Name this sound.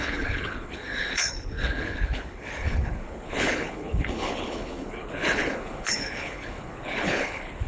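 breathing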